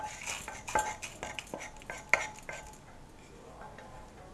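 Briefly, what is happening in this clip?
A spatula scrapes and clatters as dry-roasted dal, dried red chillies and peppercorns are scooped out of a nonstick pan into a steel mixer-grinder jar.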